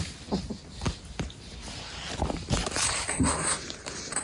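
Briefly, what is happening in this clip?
Nylon fabric of a pop-up cat tent rustling and crinkling as a cat pushes into it and tussles at its opening, with soft knocks of paws and body against it and the carpet.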